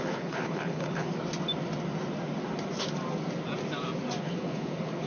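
Jet airliner's engines at take-off power heard inside the cabin during the take-off roll: a steady, even rumbling noise, with scattered sharp clicks and rattles.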